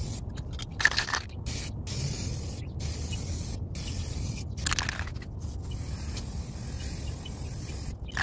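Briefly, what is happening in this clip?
Aerosol spray paint can sprayed in many short, irregular bursts of hiss.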